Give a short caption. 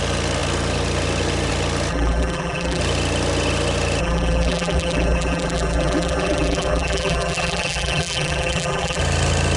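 Engine of an old Vermeer stump grinder running steadily.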